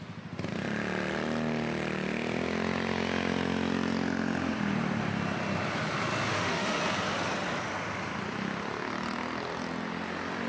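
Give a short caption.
Busy road traffic.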